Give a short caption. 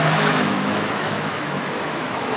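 Road traffic close by: several vehicles pass one after another.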